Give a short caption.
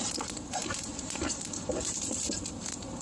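Wood campfire crackling: faint, irregular sharp pops and clicks.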